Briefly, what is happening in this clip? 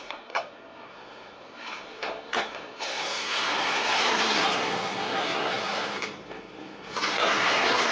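Fresh bamboo shoots peeled by hand: the sheaths snap and crack as they are broken off, in a run of sharp separate cracks.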